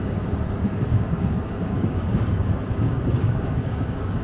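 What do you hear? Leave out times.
Train running with a steady low rumble.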